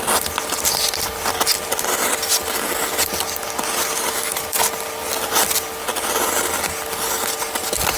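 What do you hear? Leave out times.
Snap-off utility knife slicing through thick vegetable-tanned leather on a cutting board: faint scratchy, rasping cuts.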